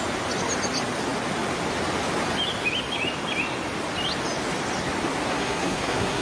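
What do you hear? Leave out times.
Water from an artificial rock waterfall pouring and splashing steadily onto rocks and into a shallow pool, with short bursts of small birds chirping now and then over it.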